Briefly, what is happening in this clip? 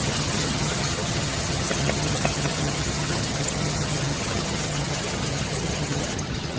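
Rushing water of a mountain stream and river, a steady hiss.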